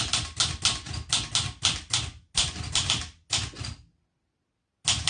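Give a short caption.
Never-used 1970 Olivetti Lettera 32 manual portable typewriter being typed on.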